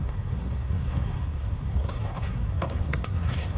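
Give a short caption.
Metal spatula scraping and clacking against a steel wok as fried crabs are scooped out, a handful of sharp clatters over a steady low rumble.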